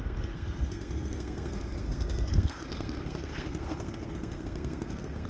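Small engine of a radio-controlled 'stick' model airplane running steadily with a buzz.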